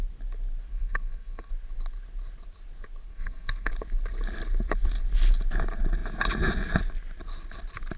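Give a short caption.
Snow crunching and scraping right at an action camera's microphone, over a steady low wind rumble on the microphone.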